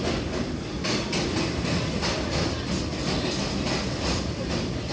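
New York City subway train running along the platform track, a steady rumble with its wheels clacking over rail joints about three times a second from about a second in.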